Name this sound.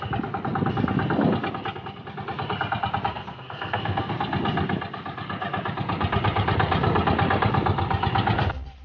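boat engine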